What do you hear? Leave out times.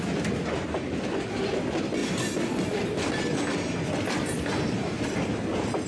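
A locomotive horn.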